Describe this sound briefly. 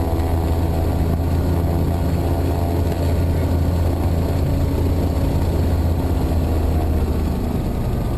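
A TL Sting light aircraft's Rotax 912 engine and propeller, heard from inside the cockpit.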